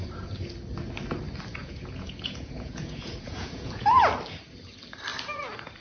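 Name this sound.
monkey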